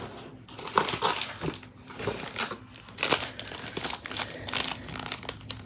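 Paper packaging crinkling and rustling in irregular bursts as gift items are handled and unwrapped from a mail box.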